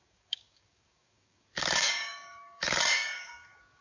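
Two shots from an M16-type rifle in .22 LR, suppressed with a SilencerCo Spectre II, each paired with a hit on a steel plate target that rings out in several tones, about a second apart. A faint sharp click comes about half a second in.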